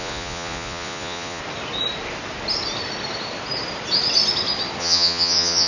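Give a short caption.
Woodland birdsong.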